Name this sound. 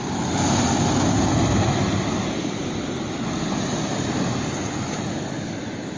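ocean waves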